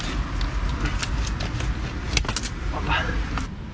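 Wind rumbling on the microphone with a steady hiss, and scattered sharp clicks and knocks. The sharpest comes about two and a half seconds in.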